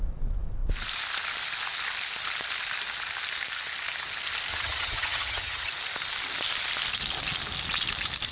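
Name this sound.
frying pan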